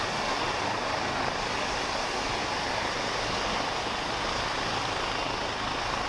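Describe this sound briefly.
Eurocopter EC135 P2+ police helicopter running on the ground, its twin Pratt & Whitney PW206B turboshaft engines and rotor giving a loud, steady noise with a thin high turbine whine.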